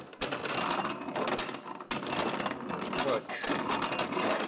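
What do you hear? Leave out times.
Antique hand-lever wooden-tub washing machine being worked back and forth, its gearing and flywheel mechanism clattering with rapid clicking.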